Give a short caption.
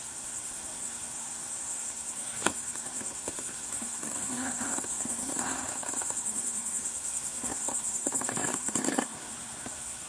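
Evening chorus of crickets: a steady high-pitched trill that runs on throughout.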